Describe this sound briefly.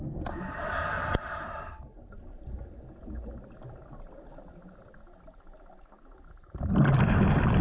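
Scuba diver breathing through a regulator underwater.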